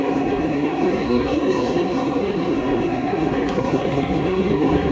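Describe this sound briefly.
Scale Caterpillar radio-controlled hydraulic excavator running as it digs, its hydraulic pump and motors giving a steady mechanical hum with a faint high whine.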